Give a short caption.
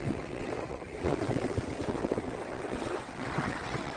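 Rough sea surf breaking and washing over concrete breakwater blocks, with wind buffeting the microphone.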